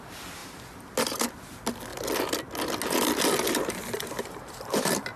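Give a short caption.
Die-cast toy cars clattering and scraping against a plastic tub as they are handled.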